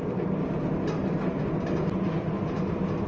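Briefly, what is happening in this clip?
Steady low hum of a large ferry's engines and machinery heard from inside the ship.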